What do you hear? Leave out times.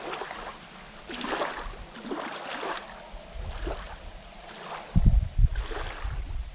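Small waves lapping and splashing at the reservoir's sandy edge.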